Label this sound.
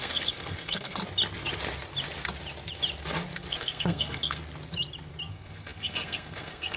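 chick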